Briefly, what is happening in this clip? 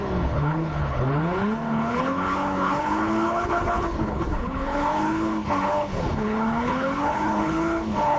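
Nissan 350Z drift car's engine revving hard and falling back again and again as it is held in a drift on a wet track, heard from a camera mounted on the car's door.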